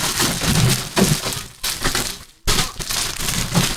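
Foil trading-card pack wrapper being bent and worked open by hand, crinkling and crackling in irregular bursts. The sound cuts out completely for a moment about two and a half seconds in.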